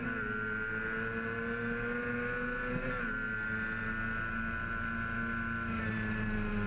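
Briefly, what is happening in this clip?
Sport motorcycle engine at racing speed on track, its pitch rising and falling as it accelerates and slows through corners.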